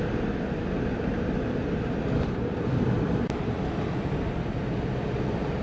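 Steady road and engine noise of a car driving at about 100 km/h, heard from inside the cabin, with one faint click about three seconds in.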